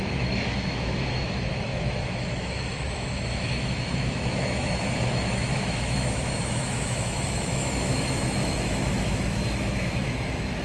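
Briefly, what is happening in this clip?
Airbus A380's four jet engines running at taxi power as the airliner turns onto the runway: a steady high whine over a low rumble.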